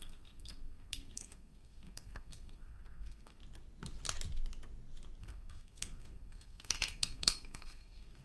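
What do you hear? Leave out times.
Thick red glitter slime in a plastic jar, poked and stirred with long acrylic nails: irregular small clicks and sticky pops.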